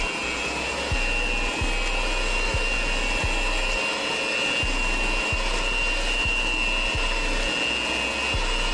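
Electric mixer running steadily with a high whine, beating yellow food colouring into red cake batter.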